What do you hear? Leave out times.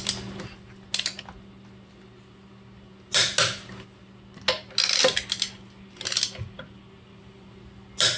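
Click-type torque wrench tightening a car wheel's lug nuts to 110 foot-pounds in a star pattern: a long series of sharp metallic clicks, some single and some in quick runs of several.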